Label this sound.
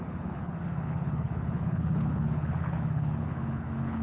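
engine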